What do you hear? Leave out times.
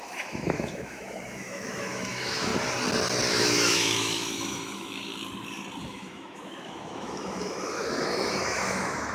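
Road traffic passing close by: an engine drones past with its pitch falling slightly.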